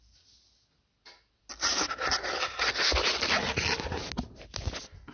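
A phone being handled and taken off its overhead mount: loud rustling, scraping and clicking of fingers and the holder close on the microphone, starting about one and a half seconds in, then dying down with a last knock near the end.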